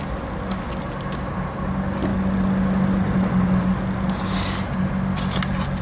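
Diesel locomotive engines running in a steady low drone as a lashup of units moves away, swelling a little about halfway through, with a few light clicks on top.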